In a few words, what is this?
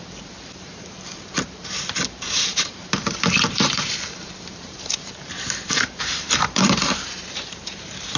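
slime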